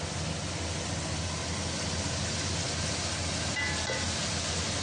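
Chicken and tomatoes sizzling in oil in an aluminium pot while being stirred with a wooden spatula. A few sharp knocks of the spatula against the pot, with a brief metallic ring, come near the end.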